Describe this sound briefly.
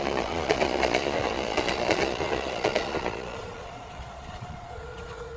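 A train passes over a level crossing with a steady rumble and repeated wheel clacks over the rail joints.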